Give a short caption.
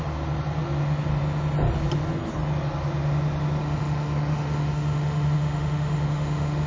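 Hitachi 330 excavator's diesel engine and hydraulics running steadily, heard from inside the cab, while the demolition shear's jaws are closed and opened.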